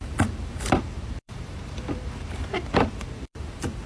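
Bubbles of a small silicone pop-it fidget toy, coated in several layers of dried clear nail polish, being pressed in one at a time: several quiet, sharp pops spaced about a second apart.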